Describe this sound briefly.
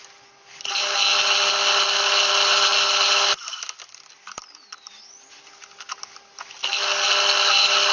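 Milling machine drilling clearance holes into a steam-cylinder end cover.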